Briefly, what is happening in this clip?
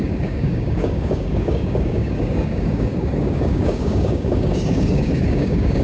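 Freight train of tank cars rolling steadily past close by: a continuous rumble of steel wheels on rail, with rapid clicking as the wheels run over rail joints.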